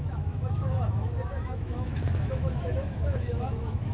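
Engine of a small vehicle being ridden, running steadily with a low rumble as it moves along, and faint voices over it. The rider says the motor is starting to act up.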